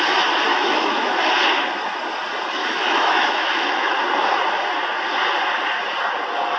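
Boeing 747-8F freighter's four GEnx jet engines running loud and steady as the aircraft rolls along the runway. A faint steady whine comes in near the end.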